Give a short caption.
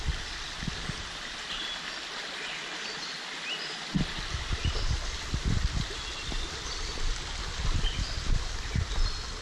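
Shallow rocky woodland creek flowing and trickling, with short high bird chirps now and then and irregular low thumps.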